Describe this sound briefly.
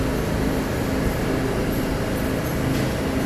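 R46 subway car standing idle at the platform, its onboard equipment giving a steady hum over low rumbling noise.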